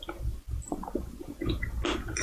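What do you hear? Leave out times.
Close-up chewing of a white-chocolate-coated vanilla ice cream bar.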